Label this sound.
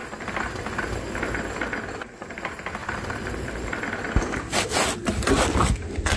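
bicycle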